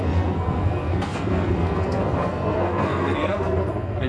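A tram running past on its rails, a steady low rumble.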